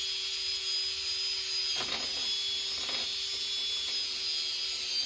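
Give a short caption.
A cordless power tool running at a steady high speed as it cuts a marked curve into the Jeep's fender panel for a snorkel opening. It is a constant high-pitched whine in two long runs.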